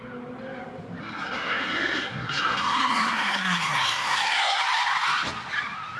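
White Audi R8 driven hard with its tyres squealing loudly for several seconds as they spin and slide on the asphalt. Under the squeal the engine revs up and then its note falls away.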